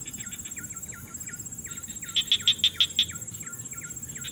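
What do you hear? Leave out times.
Wildlife sounds.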